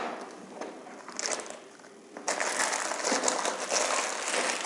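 Hard plastic pistol case being unlatched and opened: a sharp click at the start, then, about two and a half seconds in, a stretch of plastic rustling and scraping as the lid is lifted.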